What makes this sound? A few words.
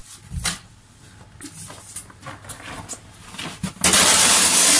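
snow shovel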